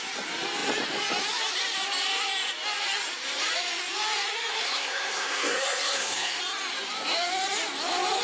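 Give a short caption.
Several 1/8-scale nitro RC buggy and truggy engines running at high revs, their pitches rising and falling over one another as the cars accelerate and brake around the dirt track.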